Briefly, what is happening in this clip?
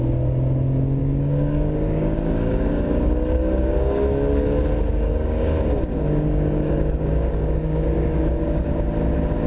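A 1992 Jeep Cherokee XJ's 4.0 HO straight-six, with a Flowmaster muffler, heard from inside the cabin while driving.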